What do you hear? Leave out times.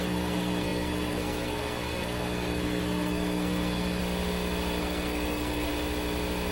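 Low steady electrical hum over faint hiss.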